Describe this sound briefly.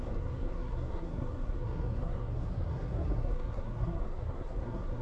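Peterbilt 389X heavy rotator tow truck's diesel engine running steadily with road noise, heard inside the cab while it cruises with a heavy truck in tow.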